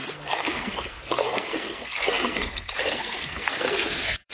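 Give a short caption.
Shallow lake water splashing and lapping around a person wading at the shoreline, a steady rushing noise with faint voices in it.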